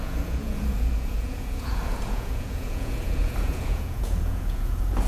Ospedale Maggiore, Piazza dell'Ospitale, Trieste, Italy - waiting room
hospital, waiting room
(SD702, DPA4060)